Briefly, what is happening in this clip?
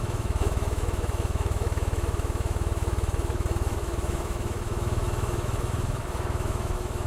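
Royal Enfield Bullet 500 EFI's single-cylinder engine running steadily at cruising speed, with wind rushing over the onboard microphone.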